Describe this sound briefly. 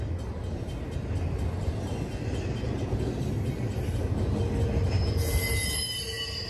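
Double-stack intermodal freight cars rolling past with a steady low rumble.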